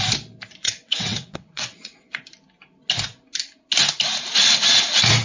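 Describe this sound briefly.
Irregular clicks, knocks and clatter of a chainsaw body and hand tools being handled on a work table while the bucking spike is screwed on.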